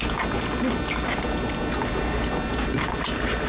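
A person biting into and chewing a garlic pickle that has just been cooked by mains current run through it: a scattered series of quiet, sharp mouth clicks and crunches, close to the microphone.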